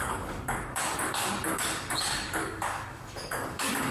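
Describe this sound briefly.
Table tennis rally.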